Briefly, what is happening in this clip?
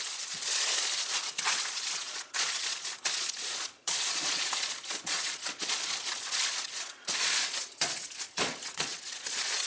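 Aluminium foil crinkling and crunching as hands fold, crush and roll it tightly around potatoes, almost without a break, with a few short pauses.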